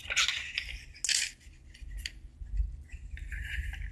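Paper rustling and sliding as a handwritten notebook is handled and moved onto a wooden desk, with one sharp tap about a second in and softer rustling near the end.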